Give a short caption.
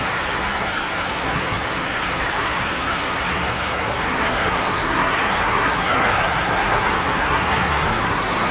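Boeing 767-300F freighter's twin turbofan engines running at taxi power, a steady, even rushing noise.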